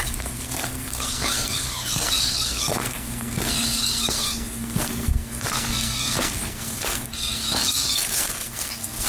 Walking on the grove herb field, São Sebastião da Grama - SP, Brasil - Walking on the grove herb field
Paisagem Sonora:
This soundscape archive is supported by Projeto Café Gato-Mourisco – an eco-activism project host by Associação Embaúba and sponsors by our coffee brand that’s goals offer free biodiversity audiovisual content.
Recorded with a Canon DlSR 5d mark II
We apreciare a lot your visit here. Have fun! Regards